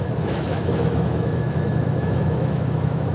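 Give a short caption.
Inside a moving city bus: a steady engine drone with road noise and cabin rattle.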